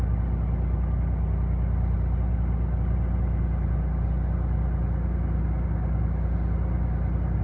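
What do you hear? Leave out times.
A fishing trawler's diesel engine running steadily, a low, even drone heard on deck.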